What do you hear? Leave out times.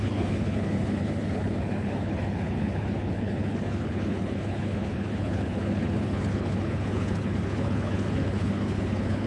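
Propeller biplane's engine droning steadily in flight, heard from inside the passenger cabin: a constant low hum with a rushing noise over it.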